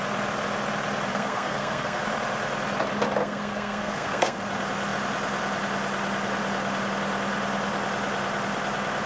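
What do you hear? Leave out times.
A New Holland four-cylinder turbo diesel running steadily in a backhoe loader while the backhoe boom and bucket are worked.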